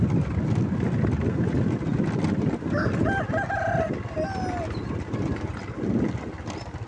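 A rooster crowing once, a call of several short notes ending in a longer falling a half, about two and a half to four and a half seconds in, over the steady low rumble of a moving vehicle.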